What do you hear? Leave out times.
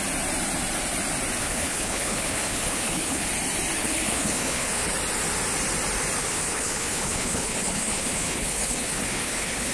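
Waterfall heard close by: a steady, even rush of falling and churning water.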